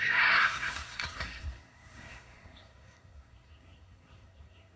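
Ducks quacking: a loud call in the first second ends a quick run of quacks, then fades within about two seconds, leaving only faint bird chirps.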